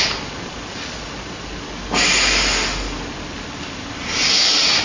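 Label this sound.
breathing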